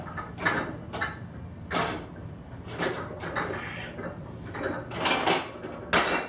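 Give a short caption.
Heavy, loud breathing.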